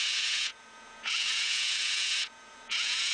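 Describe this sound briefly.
Wire-feed motor of a NIKKEY MIG-220 welder running in seven short bursts. Each burst starts with a quick rising whine as the motor spins up and cuts off abruptly.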